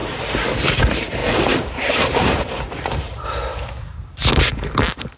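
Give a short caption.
Fabric rustling from someone shifting around inside a bivvy bag and sleeping bag.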